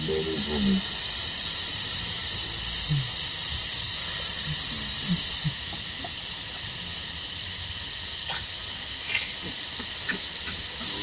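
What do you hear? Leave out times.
Steady high hiss of outdoor background noise, with faint low murmurs of distant voices now and then.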